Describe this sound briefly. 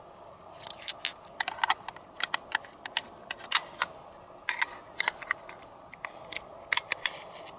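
.243 cartridges being pressed one at a time into a detachable rifle magazine: an irregular series of sharp metallic clicks as the brass rounds snap past the magazine lips.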